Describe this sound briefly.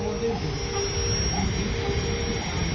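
CNC engraving machine at work.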